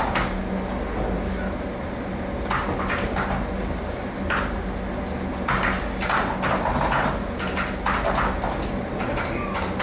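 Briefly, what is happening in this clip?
General indoor school atmosphere: irregular knocks, bangs and door sounds with indistinct voices here and there, over a steady low hum.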